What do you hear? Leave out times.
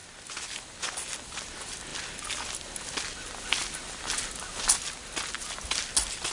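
Footsteps of people walking on a partly snow-covered concrete sidewalk.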